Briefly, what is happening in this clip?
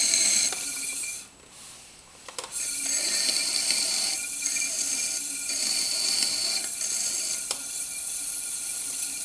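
Metal trimming tool shaving clay off the foot of a bowl on a spinning potter's wheel: a steady scraping hiss.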